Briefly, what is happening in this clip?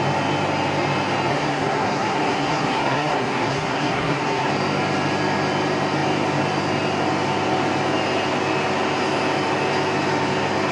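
1988 Bavelloni PR 54 straight-line glass edging machine, with five grinding wheels, running steadily: a constant motor hum with several fixed tones.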